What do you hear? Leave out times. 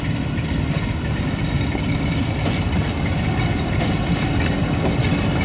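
A Romanian 060-DA (LDE2100) Sulzer diesel-electric locomotive running during shunting, its engine rumble growing steadily louder as it comes closer. Sharp clicks and knocks sound now and then.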